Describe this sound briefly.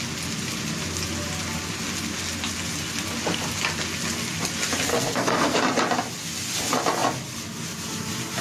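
Rice, chicken and ketchup sizzling in a nonstick frying pan while being quickly stir-fried and tossed with a wooden spatula: a steady sizzle.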